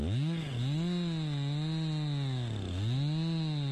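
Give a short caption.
Chainsaw cutting through a Douglas fir trunk, its engine pitch dipping as the bar bites into the wood and rising again, over and over.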